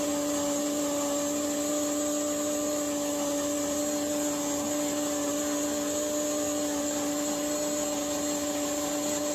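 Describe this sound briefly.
Vitamix blender running steadily while blending a liquid fruit smoothie, its motor holding one even pitch throughout.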